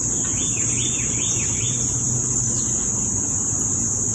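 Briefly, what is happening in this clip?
A steady, high-pitched insect chorus.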